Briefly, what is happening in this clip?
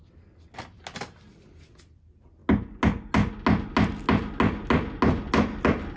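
A plastic wall anchor being hammered into the wall: a few light knocks.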